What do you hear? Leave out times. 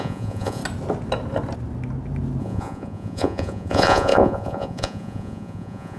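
Steel tire lever clinking and scraping against the rear shock's lower mount and the swing arm as the shock is pried out of its press-fit mount. Scattered light metallic knocks.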